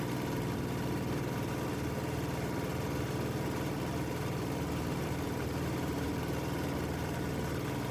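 Small 3.5 hp petrol boat engine running steadily at a constant speed, pushing the boat along.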